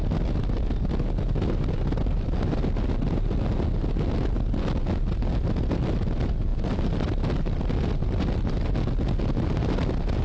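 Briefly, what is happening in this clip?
Heavy, steady wind rushing over a helmet-mounted camera's microphone on a motorcycle at highway speed, with the motorcycle's running noise under it.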